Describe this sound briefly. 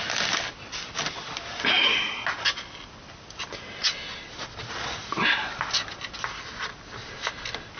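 Hands moving a small wooden model and chunks of foam about on a board: irregular scrapes, rubs and a few sharp clicks and light knocks.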